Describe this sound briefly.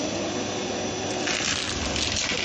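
Vacuum cleaner running steadily with its hose nozzle sucking up a pile of mixed confetti, glitter, paper scraps and coins from carpet.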